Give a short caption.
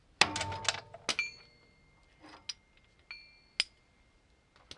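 A hand ratchet clicks and metal tools knock as the nut of a ball joint splitter is wound in to press out a car's front upper ball joint.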